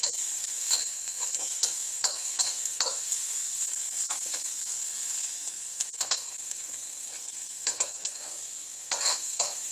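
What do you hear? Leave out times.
Diced peppers, onion and garlic sizzling steadily in a hot wok while being stir-fried, the metal wok spatula scraping and clacking against the pan in irregular clusters.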